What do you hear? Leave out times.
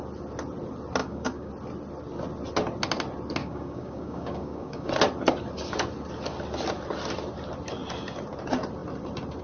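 Irregular plastic clicks and taps as test probes and fingers work on contactors and terminals in an electrical panel, with three short high beeps from a multimeter's continuity test. A low steady hum runs underneath.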